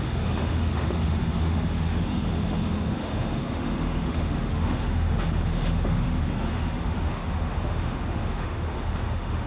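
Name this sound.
train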